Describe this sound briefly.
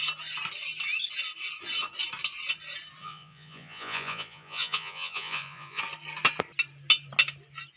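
Tomatoes being sliced on an upright bonti blade, with the pieces dropped into a steel bowl.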